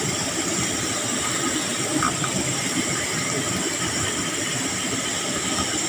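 Steady outdoor background noise at night: a low, uneven rumble under a constant hiss with a faint, steady high-pitched ringing.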